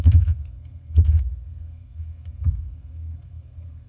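Typing on a computer keyboard: quick clusters of keystrokes near the start and about a second in, then a few sparser clicks, over a steady low hum.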